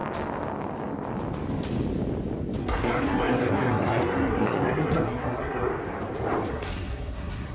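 Submarine-launched Trident ballistic missile launch: a deep, continuous rumble of the rocket motor that grows louder and fuller about two and a half seconds in.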